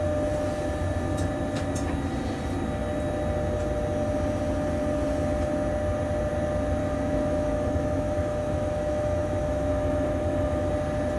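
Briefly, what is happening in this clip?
Steady running noise in the cab of a Bombardier Traxx BR186 electric locomotive hauling a freight train: a low rumble with a steady hum.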